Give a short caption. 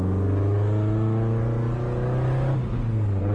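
Straight-piped 2004 Subaru WRX STI's turbocharged 2.5-litre flat-four, heard from inside the cabin, pulling through the gears: the exhaust note climbs with each run up the revs and drops back at each shift, over and over.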